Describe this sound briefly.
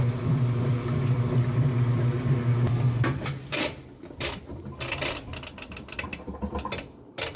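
Top-loading washing machine's motor humming steadily as it agitates.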